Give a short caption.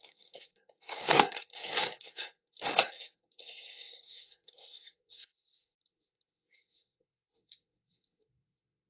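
Soft, sticky milk-and-egg bread dough being kneaded by hand in a glass bowl.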